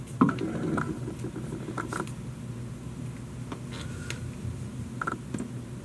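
Small clicks, knocks and rustles of someone rummaging through an open refrigerator, with a few brief squeaks, over a low steady hum.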